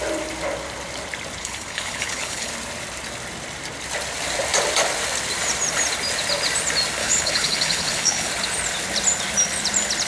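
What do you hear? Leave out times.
Water splashing and trickling steadily down a water-play installation's stepped metal basins, with a couple of louder splashes.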